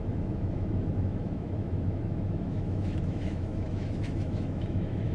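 Steady low hum of a stationary car running, heard from inside the cabin, with a few faint clicks near the middle.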